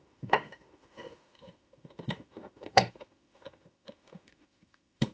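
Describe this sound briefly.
A steel pin punch tapped repeatedly to drive a tight retaining pin out of an HW30s air rifle. Light metallic clicks and scrapes come first.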